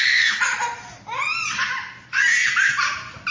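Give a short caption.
A small boy laughing in repeated high-pitched bursts, squealing as he is tickled.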